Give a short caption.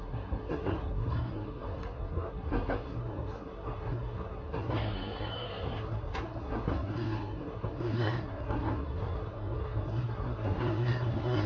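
JR East E233 series 7000 electric train running at speed, wheels on the rails with irregular clicking from rail joints.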